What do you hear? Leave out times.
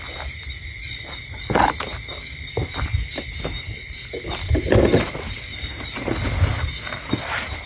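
Steady high-pitched chorus of night insects, with footsteps and rustling of someone walking through overgrown weeds and leafy plants.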